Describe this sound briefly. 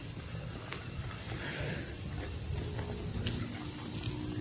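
Crickets chirring steadily in a continuous high-pitched, finely pulsing chorus.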